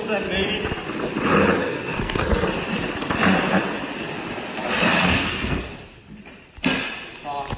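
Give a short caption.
Razor drift trike rolling and sliding across a concrete floor, its hard rear wheels scraping.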